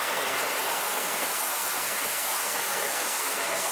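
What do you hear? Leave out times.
Keikyu electric commuter trains running past: the rumble of wheels on the rails with a steady whine.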